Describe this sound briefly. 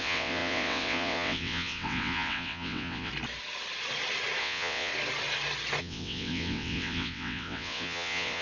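Kitchen tap water running steadily into a rice cooker's inner pot in a stainless steel sink while rice is rinsed by hand.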